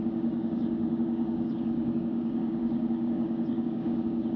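Steady low mechanical hum on two unchanging pitches, with faint short high chirps now and then.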